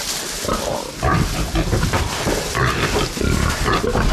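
Pigs grunting in short, irregular bursts while nosing through straw, with the straw rustling.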